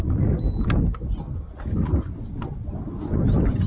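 Wind rumbling on the microphone, with a few light clicks and knocks scattered through it.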